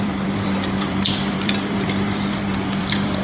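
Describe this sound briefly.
Scattered small clicks and crackles of hands splitting fresh green pods and of eating, over a steady low hum from an electric fan.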